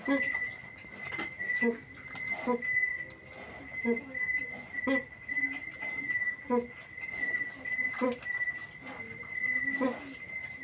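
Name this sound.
pig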